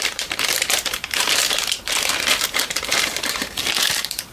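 Clear plastic bag crinkling in the hands as a small power adapter is pulled out of it: a dense run of sharp crackles that dies down near the end.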